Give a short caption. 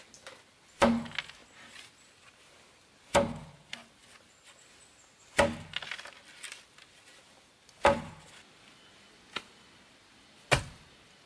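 Green bamboo poles knocking against each other and against the bamboo frame as they are handled and set into a wall.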